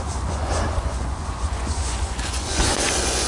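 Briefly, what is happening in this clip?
Hands scraping and patting loose soil while planting seedlings.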